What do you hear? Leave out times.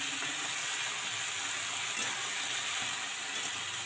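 Cut green beans and potato pieces sizzling steadily in oil in a steel kadai. A metal spatula clinks and scrapes against the pan as they are stirred.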